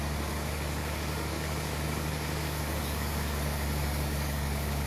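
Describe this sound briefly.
Large band sawmill running and ripping a slab off a trembesi (rain tree) log: a loud, steady machine hum with the noise of the blade cutting through the wood.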